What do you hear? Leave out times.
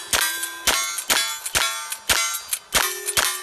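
A short shot-timer beep.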